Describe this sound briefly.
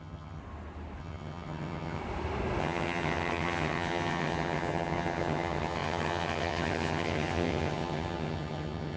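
Colas Class 37 diesel locomotives, with their English Electric V12 engines, hauling a Network Rail test train past.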